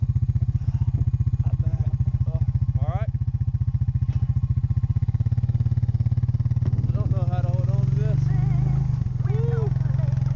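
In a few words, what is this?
ATV engine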